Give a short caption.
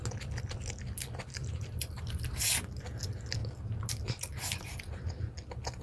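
Close-miked chewing of chicken liver, gizzard and paratha: wet mouth clicks, smacks and occasional crunches at an irregular pace, over a steady low rumble.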